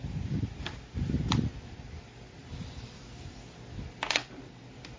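Whiteboard being wiped with an eraser: a few rubbing strokes and bumps in the first two seconds, then a short sharp click about four seconds in.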